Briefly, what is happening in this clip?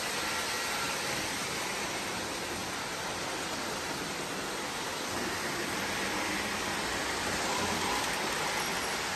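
O gauge model trains running on three-rail track.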